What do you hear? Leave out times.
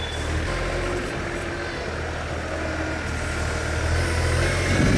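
Hitachi ZW40 compact wheel loader's diesel engine running and revving as it pushes and lifts snow, with a whine that rises and falls with the revs.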